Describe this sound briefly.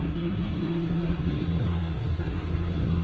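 Engine of a pom-pom boat, a tugboat pushing a barge, running steadily with a deep, even hum.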